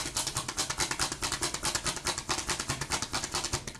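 A deck of tarot cards being shuffled by hand: a rapid, even run of card clicks, about ten a second.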